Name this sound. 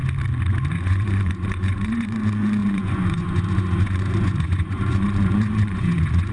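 car engine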